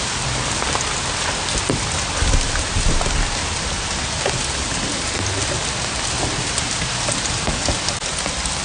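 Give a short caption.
Rain pattering steadily on an open umbrella overhead, with now and then a louder single drop striking it.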